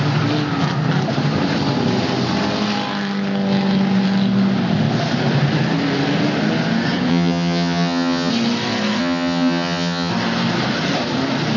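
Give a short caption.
Several unlimited banger race cars' engines running and revving hard at once, their pitches rising and falling over one another.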